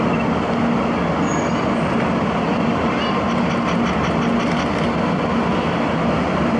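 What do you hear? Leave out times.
500 Series Shinkansen train creeping slowly out of its depot shed.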